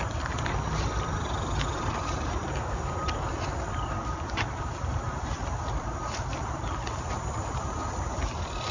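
Insects trilling steadily in a high, faintly pulsing hiss, with footsteps in dry grass giving scattered soft crunches and a low rumble of wind on the microphone.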